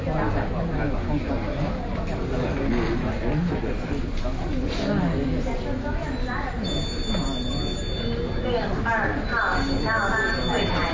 Ministry of Health and Welfare, Taipei - Counter waiting
Waiting broadcast message when the file handle, Sony PCM D50+ Soundman OKM II
9 October, 10:27